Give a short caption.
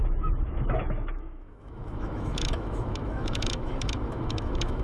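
Car road and engine noise heard from inside moving cars, with scattered sharp clicks.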